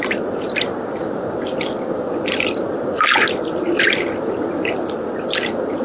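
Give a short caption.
Small waves lapping at a lake shore: irregular little splashes and drips, a few louder than the rest, over a soft steady wash of water.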